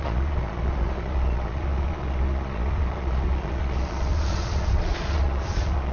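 A steady low hum, with a short burst of high hiss about three and a half to five and a half seconds in.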